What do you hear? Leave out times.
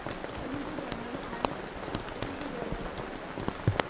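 Steady rain falling, an even hiss dotted with scattered sharp taps of single drops.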